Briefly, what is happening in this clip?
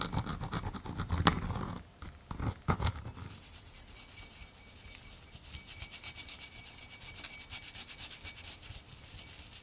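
Small bristle brush scrubbing and dabbing liquid over the pitted steel of an old axe head, in quick runs of short scratchy strokes.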